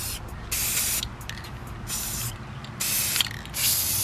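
Aerosol spray-paint cans hissing in a quick run of short squirts onto a bin of water, about six bursts with brief gaps between them.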